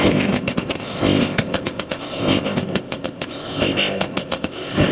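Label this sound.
car exhaust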